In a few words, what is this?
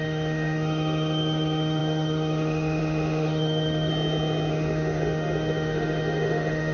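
laser engraver fan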